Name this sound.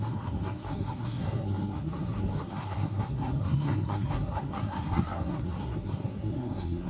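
pencil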